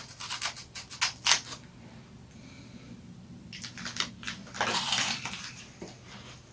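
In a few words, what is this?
snack wrapper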